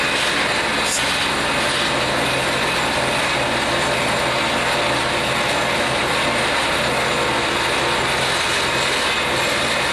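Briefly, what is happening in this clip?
Steady machinery noise with a low engine drone and a hiss, and no chuffing rhythm, as a steam locomotive is eased slowly along a low-loader trailer during unloading, held back by brakes.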